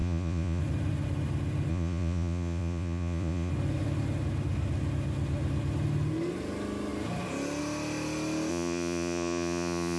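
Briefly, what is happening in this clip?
1968 Chevelle SS V8 running on a chassis dyno. It holds a steady engine speed for most of the stretch.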